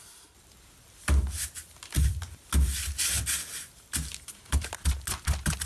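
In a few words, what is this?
paintbrush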